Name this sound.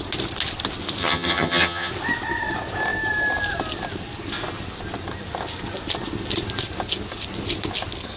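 chicken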